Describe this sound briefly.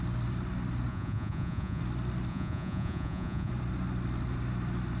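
Kubota M6040SU tractor's four-cylinder diesel engine running steadily under load, pulling a loaded trailer through mud.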